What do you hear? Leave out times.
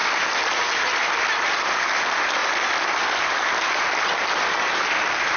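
Audience applauding: dense, steady clapping from many hands.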